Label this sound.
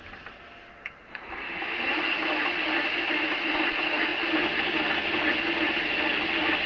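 metal lathe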